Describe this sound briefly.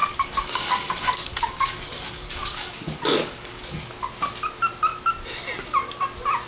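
Three-week-old puppies whimpering.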